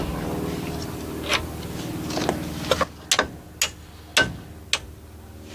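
Mallet tapping a brake pad retaining pin into a disc brake caliper: about five sharp taps roughly half a second apart, starting about halfway through.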